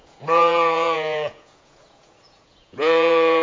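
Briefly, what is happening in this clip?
A sheep bleating.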